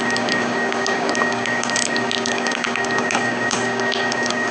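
Irregular small clicks and taps, about a dozen, as a metal spring bar tool is worked against a G-Shock's resin case and band at the lugs, trying to push a spring bar out.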